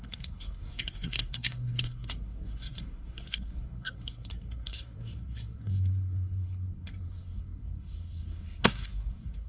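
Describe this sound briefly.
Camping gear being handled at a backpack: many small clicks and rustles.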